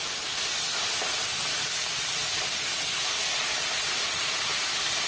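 Fish pieces frying in hot oil in a karahi: a loud, steady sizzle.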